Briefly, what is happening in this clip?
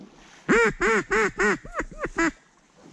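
Duck quacking in rapid runs.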